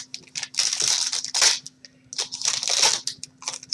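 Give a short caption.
Packaging of a sealed box of trading cards being opened by hand.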